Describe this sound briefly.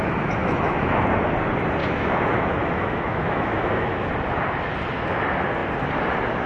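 Jet airliner engines running, a loud, steady rush of noise.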